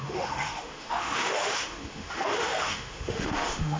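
Floodwater splashing and sloshing, in two noisy surges about a second in and about two and a half seconds in.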